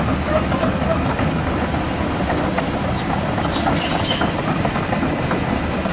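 A metal RC hydraulic excavator (CAT 336 replica) running its hydraulic pump under load as its ripper tooth tears through hardpan, with a scatter of small clicks and crunches from stones. The steady mechanical noise eases near the end as the arm lifts clear.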